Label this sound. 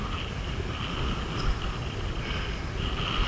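skis on snow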